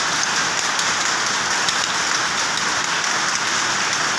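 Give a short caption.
Powerlooms running in a weaving shed: a loud, steady, dense clatter of fast fine ticks and rattles with no break.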